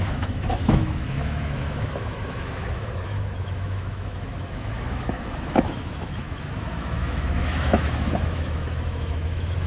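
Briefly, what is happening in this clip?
Toyota 4Runner's 4.0-litre V6 running at low revs while crawling over rocks.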